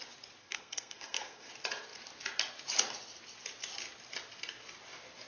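Scissors snipping through cardstock in short, irregular cuts, faint.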